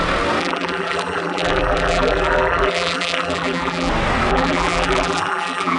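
Pickup trucks doing burnouts: V8-type engines held at high revs, wavering up and down, over the hiss and squeal of rear tyres spinning on pavement.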